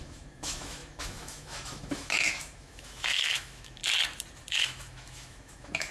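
Four short dry rustling scrapes spread over about two and a half seconds, from hands handling ingredients and their containers while a pinch of salt and sugar is measured out, over a low room hum.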